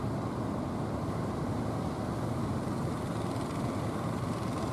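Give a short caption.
Steady rush of surf and wind on the microphone, with the engines of outrigger fishing boats running through the waves underneath.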